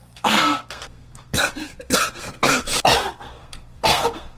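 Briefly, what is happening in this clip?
A man coughing and gagging in a series of about ten harsh bursts, retching as if about to vomit.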